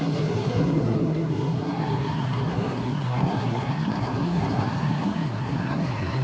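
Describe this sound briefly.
Walter RDUL truck's diesel engine running on seven cylinders, one cylinder dead because the fuel lines to one injector were left off. Its speed rises and falls as the truck is moved.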